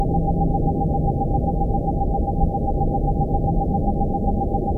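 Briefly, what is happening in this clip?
A steady pure tone at one pitch, over a low hum that slowly wavers up and down in pitch and a rumbling noise. The sound is muffled, with no high sounds at all.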